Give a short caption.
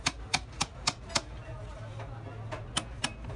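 Hammer tapping on the steel bracket of a truck pedal assembly.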